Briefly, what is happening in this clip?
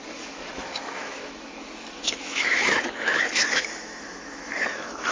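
Sea-Doo GTX155 jet ski's four-stroke engine running steadily under a rush of wind and water noise.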